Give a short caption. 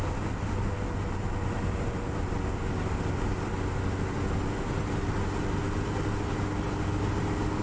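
Kawasaki KZ1000 inline-four engine running at a steady cruise over wind noise.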